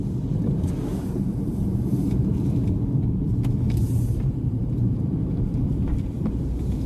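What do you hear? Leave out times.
Nissan V36 Skyline 250GT's 2.5-litre VQ25 V6 engine and tyre noise, heard from inside the cabin while driving in traffic.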